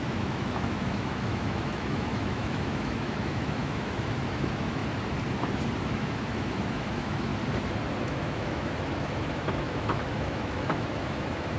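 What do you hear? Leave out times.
Rain falling steadily, an even hiss with a few sharp ticks of single drops here and there.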